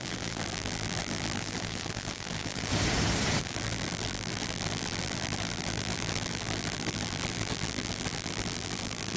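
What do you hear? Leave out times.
Steady, loud rush of a tall waterfall in heavy flow plunging into its pool at close range, a dense even wash of falling water.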